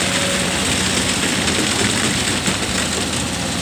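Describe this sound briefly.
Kobelco hydraulic excavator's diesel engine running as the machine digs and lifts mud with its bucket: a steady drone with a low hum.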